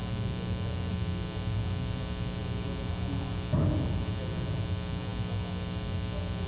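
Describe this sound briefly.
Loud, steady electrical mains hum with a stack of overtones.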